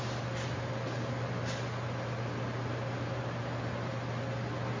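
Steady low hum of air-conditioning machinery, with a faint higher steady tone above it. Four faint, short soft swishes come in the first two seconds.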